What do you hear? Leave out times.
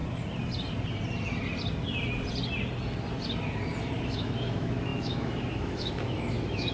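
Birds chirping, many short quick calls repeating throughout, over a steady low hum.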